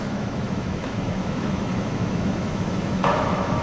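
A steady low hum, and about three seconds in a short rush of noise as the athlete kicks explosively up out of a GHD sit-up.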